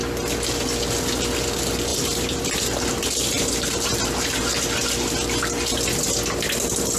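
Kitchen faucet running into a stainless steel sink, water splashing over hands as a soapy foam pet-fountain filter is rinsed; the splashing gets louder about two seconds in.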